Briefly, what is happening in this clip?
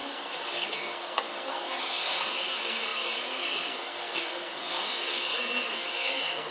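Hand pliers scraping and rubbing on electrical wires as the conductors are worked at a plastic electrical box.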